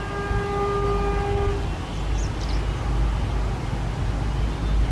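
Horn of an approaching Indian Railways locomotive sounding one steady blast of about two seconds, over a low rumble from the train.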